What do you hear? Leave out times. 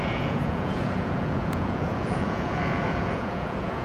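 Steady city traffic noise, a continuous low rumble with no single event standing out.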